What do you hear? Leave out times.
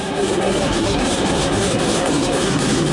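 Miniature steam locomotives running on a ground-level track: the first one's running noise fades as it pulls away.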